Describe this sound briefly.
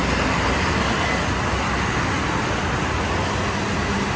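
Steady multi-lane road traffic: cars, taxis and buses passing, a continuous rumble of engines and tyres.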